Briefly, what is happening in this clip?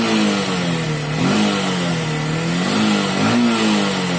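Yamaha Fazer motorcycle's single-cylinder engine being revved in neutral on a test run after a freshly fitted clutch and pressure plate. The revs rise and are held high several times, with quick blips in between.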